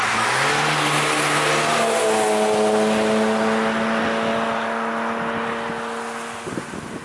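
Cars at track speed passing close by. The engine and tyre noise builds to a peak a second or two in, the note drops as they go past, and then a steady engine hum fades away over the next few seconds.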